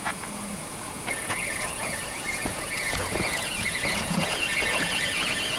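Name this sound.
crickets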